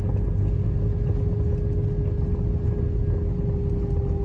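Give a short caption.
Inside the cabin of an Airbus A320-family jet rolling out on the runway after landing: a steady deep rumble from the wheels and engines.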